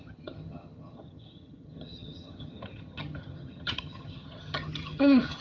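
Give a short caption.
A mouthful of Skittles being chewed with the mouth crammed full: faint, scattered wet clicks and smacks.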